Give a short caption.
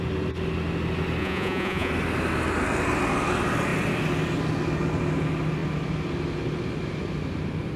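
Road traffic passing close by.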